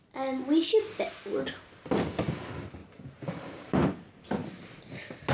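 A child's voice briefly, then three sharp knocks with scraping and rattling between them as a drawer under a table is pulled open.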